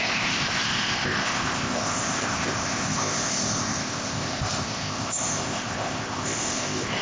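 Steady background noise of a busy warehouse, with a few faint knocks and one sharp click about five seconds in.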